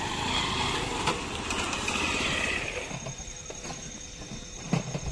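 Road traffic and street noise at a level crossing. It fades after about three seconds, leaving a faint high whine and a single knock near the end.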